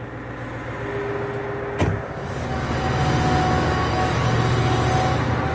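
Engine of a 600-horsepower self-propelled ship-section transporter running as the vehicle drives, a steady drone with a held tone that grows louder from about two seconds in. A single sharp knock about two seconds in.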